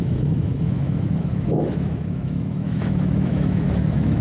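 Many motorcycle engines running together in a steady, loud, low rumble.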